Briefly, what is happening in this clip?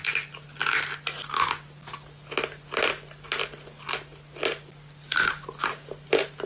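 Close-miked biting and chewing of white chalk pieces: sharp, irregular crunches coming in clusters, with crumbly chewing between them.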